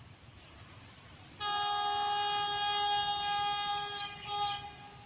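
Locomotive horn of an approaching train sounding one long chord of several steady tones, starting sharply about one and a half seconds in, with a short second swell near the end before it stops.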